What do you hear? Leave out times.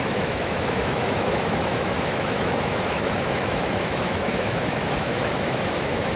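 Small mountain river rushing over stones: a steady, even rush of flowing water.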